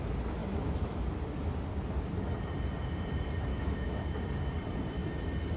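Steady low background rumble of outdoor station-plaza ambience. Two faint steady high tones sound through it from about two and a half seconds in until shortly before the end.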